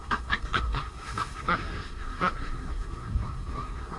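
Domestic duck giving a quick run of about five short quacks, then two more single quacks spaced about a second apart.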